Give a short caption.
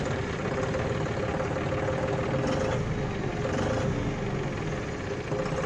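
John Deere 5210 Gear Pro tractor's three-cylinder diesel engine running steadily.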